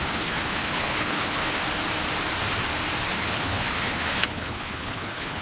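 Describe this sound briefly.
Heavy thunderstorm rain pouring steadily, a dense even hiss.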